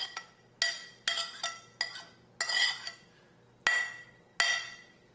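A metal spoon knocking and scraping grated apple and plum off a ceramic plate into a stainless steel bowl: a string of sharp ringing clinks, roughly one a second, with a longer scrape about three seconds in.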